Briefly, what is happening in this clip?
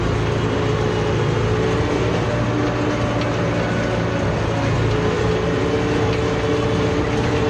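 Farm tractor's engine running steadily under load, heard from inside the cab, while pulling a row hiller along the crop rows.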